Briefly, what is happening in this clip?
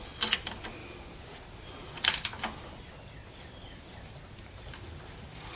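Ratchet wrench clicking in several short bursts as bolts on a transfer case are tightened down, with light metal clinks of the socket on the bolt heads.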